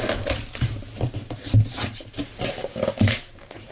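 A cardboard shipping box being opened by hand: its flaps and tape tearing and rustling, with a few sharp knocks of cardboard, the loudest about three seconds in and again near the end.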